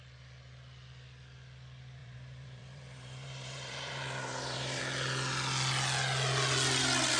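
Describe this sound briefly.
Maule M-7-235C's Lycoming six-cylinder engine and propeller at full take-off power as the plane rolls down a grass strip and climbs out.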